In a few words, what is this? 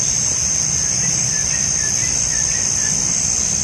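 insects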